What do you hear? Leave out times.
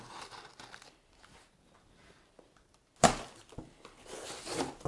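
Cardboard shipping box being opened.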